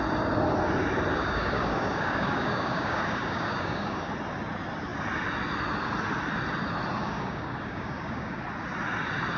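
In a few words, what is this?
aircraft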